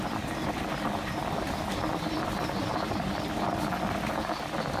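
Curry broth with hed phao mushrooms boiling hard in a metal pot: a steady bubbling with many small pops as bubbles burst.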